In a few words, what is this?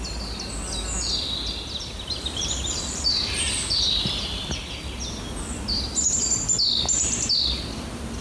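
songbird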